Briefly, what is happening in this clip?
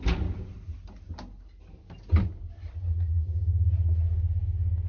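A 1979 ZREMB two-speed traction elevator car setting off and riding upward.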